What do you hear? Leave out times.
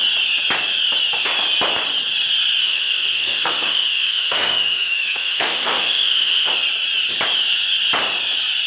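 A barrage of bottle rockets from a beehive fireworks rack: a steady high shriek under a rapid, uneven string of cracks and bangs.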